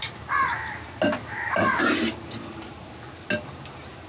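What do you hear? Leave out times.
A clay lid is lifted off a clay cooking pot and a coconut-shell ladle knocks against the pot as rice porridge is scooped out, giving a few sharp knocks and clinks. A bird calls several times in the background, each call falling in pitch.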